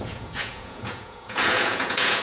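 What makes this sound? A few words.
power drill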